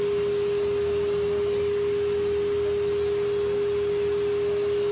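Hair dryer running steadily, a constant whine over the rush of air, cutting off suddenly near the end.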